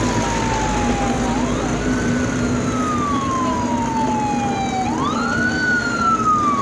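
A wailing siren: each cycle climbs quickly in pitch and then falls away slowly, repeating about every three and a half seconds, over a steady low hum of street noise.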